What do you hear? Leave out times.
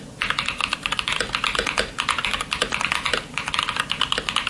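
Continuous typing on a KBD67 Lite mechanical keyboard fitted with lubed Bolsa Supply Corsa tactile switches (nylon housing, POM stem), an FR4 plate and PBT keycaps: a dense run of key clacks.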